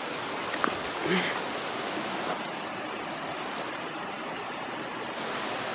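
Steady rushing of a nearby stream. About a second in there is a short click, followed by a brief vocal sound.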